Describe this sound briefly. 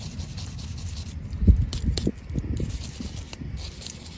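A stiff-bristled golf club brush scrubbing back and forth across the grooved metal face of a wedge, a steady scratchy rasp with short breaks, cleaning dirt out of the grooves.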